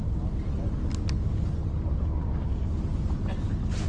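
Fishing boat's engine running steadily with a low drone, with a few sharp clicks: one near the start, two close together about a second in, and one near the end.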